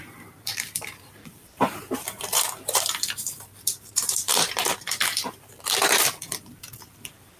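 Packaging rustling and crinkling as it is handled, in irregular bursts. The loudest come about four and a half and six seconds in.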